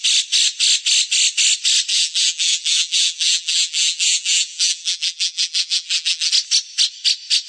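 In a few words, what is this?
songbird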